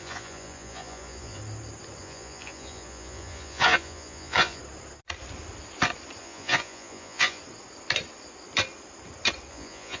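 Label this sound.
hoe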